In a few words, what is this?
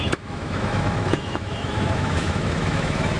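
traffic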